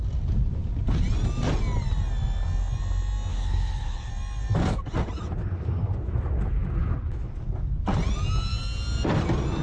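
Hydraulic whine as the Sno-Power plow's wings are swung, twice: about a second in and again about seven and a half seconds in. Each whine starts with a falling pitch and then holds steady, and sharp clunks come as the movements start and stop, the loudest near the end. Under it all runs the steady low rumble of the machine's engine.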